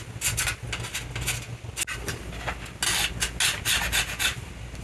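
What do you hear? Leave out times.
A thin metal blade scraping the old finish off a wooden hand-plane knob in runs of short, quick strokes.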